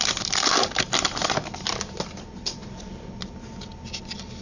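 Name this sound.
foil wrapper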